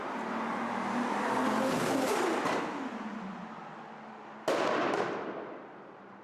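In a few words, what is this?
car exhaust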